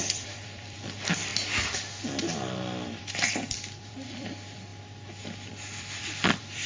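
Pug puppy sniffing and scuffling at a beetle on a hard floor, with scattered claw clicks and scrapes. There is a brief whine about two seconds in.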